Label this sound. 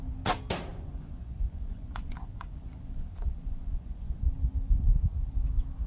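air rifle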